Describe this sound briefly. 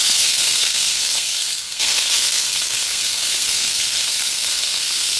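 Gram-flour-battered cauliflower pakoras deep-frying in hot oil in a pan.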